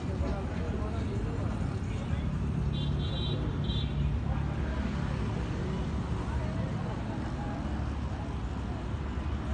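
Night street ambience: steady traffic and engine rumble with background talk from people nearby. Two short high beeps sound about two and a half and three and a half seconds in.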